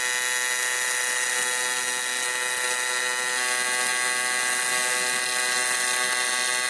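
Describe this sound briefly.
AC TIG welding arc from a Lincoln Electric Aspect 230 on 6061 aluminium, set to 125 Hz with auto balance on: a steady, high buzz at the AC frequency.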